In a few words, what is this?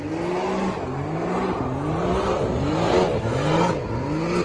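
UTV engine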